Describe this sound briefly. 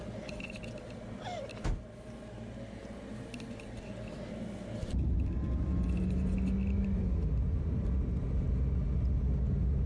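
Van driving on the road.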